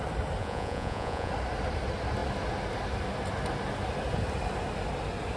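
City street ambience: a steady rumble of road traffic passing on the road beside the pavement.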